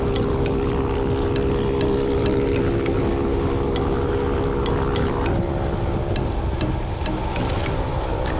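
Wind rushing over the microphone of a moving rider, with the steady hum of a motor vehicle engine that fades out about halfway through, and faint clicks several times a second.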